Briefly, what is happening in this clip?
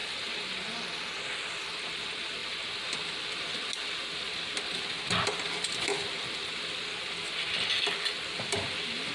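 Cornflake-coated chicken drumsticks sizzling steadily in hot oil in a deep fryer, with metal tongs knocking against the wire fryer baskets a few times as the pieces are turned.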